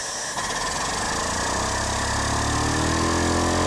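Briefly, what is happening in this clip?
A LEGO single-cylinder butterfly engine run on air from a vacuum cleaner hose.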